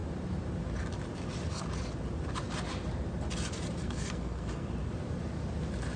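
Soft rustles and light taps as pieces of flatbread are handled and laid on serving plates, several short ones spread through, over a low steady hum.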